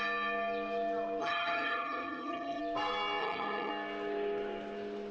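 Church bell tolled slowly: three strokes about a second and a half apart, each ringing on and fading under the next.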